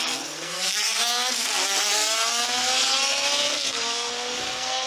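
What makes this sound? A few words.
motorcycle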